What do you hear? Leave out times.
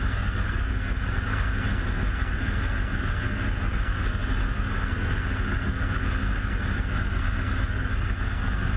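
Small aircraft's engine and propeller running steadily, a loud, even drone with a deep rumble that holds unchanged as the aircraft banks.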